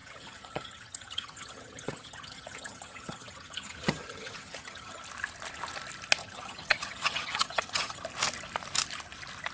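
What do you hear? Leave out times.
Water trickling from a disappearing fountain, welling up through a honeycombed limestone boulder and running down over the rock, with many small drips and splashes.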